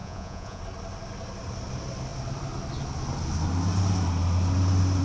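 A motor vehicle's engine running nearby, a low steady hum that grows louder through the second half. A sharp click at the very start.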